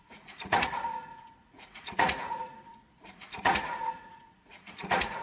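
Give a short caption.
Diesel pile hammer driving a foundation pile.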